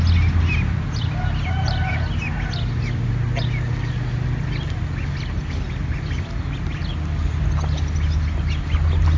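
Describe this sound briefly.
Ducklings peeping in many short, high chirps, over a steady low hum.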